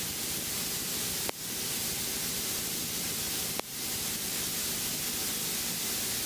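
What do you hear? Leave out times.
Steady in-cabin helicopter noise: a loud, even rush of wind and rotor with a faint low hum beneath, during a practice autorotation glide toward the landing spot.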